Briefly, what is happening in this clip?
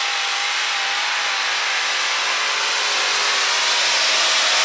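Multi-engine modified pulling tractor running hard under load.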